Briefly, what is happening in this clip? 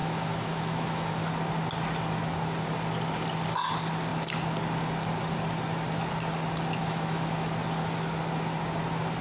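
A metal spoon clinking and scraping against a ceramic bowl while scooping rice and saucy beef, a few separate clinks over a steady low hum.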